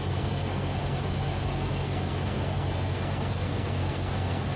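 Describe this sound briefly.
Cessna 172's piston engine and propeller droning steadily inside the cockpit, with airflow noise over the cabin, on final approach to land.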